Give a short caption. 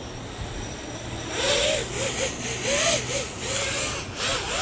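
Brushless motors and propellers of a 5-inch FPV racing quadcopter spinning up after take-off, a whine that rises and falls with each throttle punch over a rushing hiss of prop wash.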